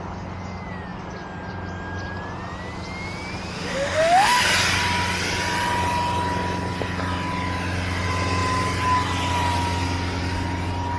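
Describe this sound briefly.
Small RC plane's electric motor whining in flight.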